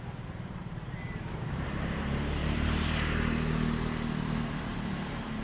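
A motor vehicle passing close by on the street, its engine hum and tyre noise building about one and a half seconds in, loudest near the middle, then fading.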